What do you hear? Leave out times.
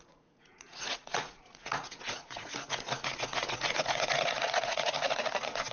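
Wire balloon whisk beating mashed potatoes in a stainless steel bowl: rapid clicking and scraping of the wire loops against the metal.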